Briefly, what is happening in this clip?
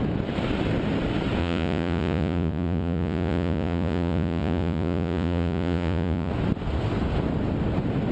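Steady wind noise from air rushing over the microphone of a camera mounted on a hang glider in flight, with a few brief surges of hiss.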